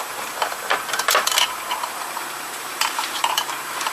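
Handling noise as the camera is moved up close: a few scattered clicks and light knocks, the loudest about a second in, with a cluster of smaller ticks later.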